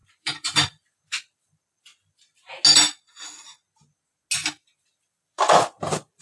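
Metal ladle and spoon clinking against a small plate as they are handled and set down: a series of short sharp clinks, the loudest about two and a half seconds in and again about five and a half seconds in.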